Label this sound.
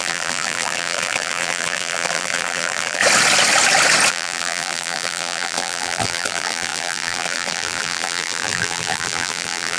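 running water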